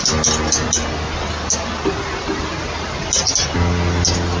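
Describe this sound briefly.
Computer mouse clicking at irregular intervals, sharp short clicks, some in quick pairs, over a faint low hum that comes and goes.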